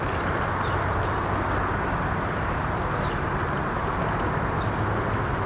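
Steady rushing noise of riding a bicycle on a paved path: tyres rolling on the pavement with wind over the microphone.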